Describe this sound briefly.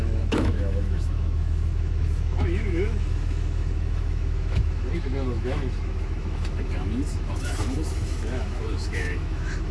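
Steady low machine hum inside a Snap-on tool truck, with faint talk in the background and scattered clicks and knocks of items being handled.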